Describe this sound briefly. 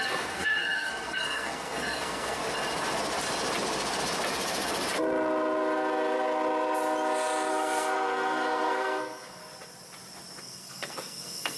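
Freight train rolling past with a string of new GE ES30ACi locomotives in tow: steady wheel and rail noise with many clicks.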